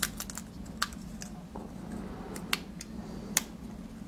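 Light clicks and taps of metal and plastic rifle trigger-group parts being handled and set down: a quick flurry of clicks near the start, then single clicks about a second apart.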